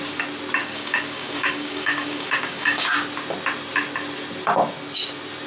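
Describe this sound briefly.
Light clicks, taps and scrapes of hand work.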